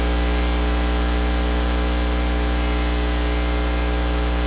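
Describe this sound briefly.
Steady electrical mains hum with a stack of overtones, under a constant hiss, unchanging throughout.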